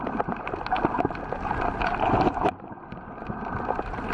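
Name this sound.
water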